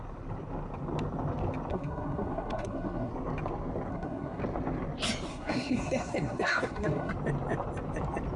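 Car rolling slowly on a dirt road, heard from inside: steady engine and tyre noise. From about five seconds in come louder, choppy rustling and knocks, with short bursts of voice.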